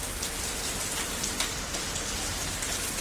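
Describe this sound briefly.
Rain falling and pattering on surfaces, a steady hiss full of fine drop ticks.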